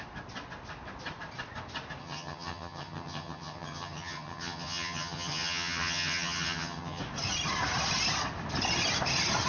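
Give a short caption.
Heritage steam train: coaches rolling along the track.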